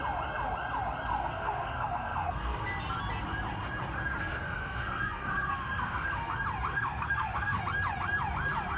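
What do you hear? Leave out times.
Emergency vehicle sirens.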